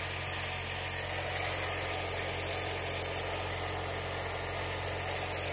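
Mercedes-Benz M111 four-cylinder engine running steadily, heard up close at its accessory belt drive. Mixed in is the strange under-hood noise being traced here, which turned out to come from a worn bearing in the belt tensioner pulley.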